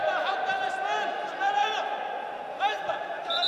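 Indoor wrestling arena ambience: indistinct voices and shouts carrying through the hall, over a steady tone, with a higher steady tone coming in near the end.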